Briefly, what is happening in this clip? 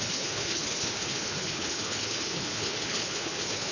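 Pine nut shelling machine running: a loud, steady, even noise with no beat and no change in pitch.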